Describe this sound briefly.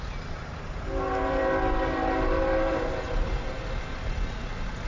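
CSX freight locomotive's multi-chime air horn sounding two long blasts for a grade crossing.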